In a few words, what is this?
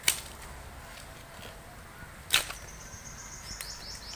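knife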